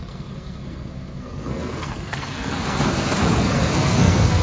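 A car driving into a flooded ford. A low engine rumble comes first; then, from about two seconds in, the rushing splash of water thrown up by the car's wheels builds and is loudest near the end.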